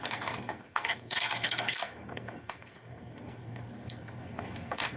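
Metal tweezers scraping and picking at the plastic clips of a MacBook Pro spacebar mechanism, with a burst of scratching and clicking about a second in and one sharp click near the end.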